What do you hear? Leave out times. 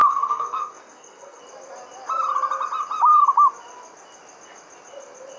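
Zebra dove cooing.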